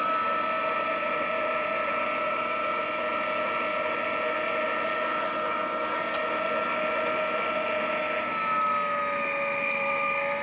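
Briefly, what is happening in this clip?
Electric meat grinder running steadily with a motor whine, grinding mince.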